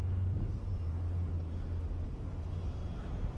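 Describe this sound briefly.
Street traffic heard from a moving bicycle beside lines of cars.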